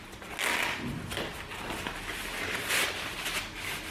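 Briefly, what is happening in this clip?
Rustling of nylon softbox fabric and its white diffuser cloth as the folded softbox is pulled out and handled, in about four short swells.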